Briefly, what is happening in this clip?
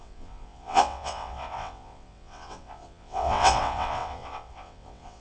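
Clarke FG5100ES generator's 13 hp petrol engine being pull-started on its recoil starter.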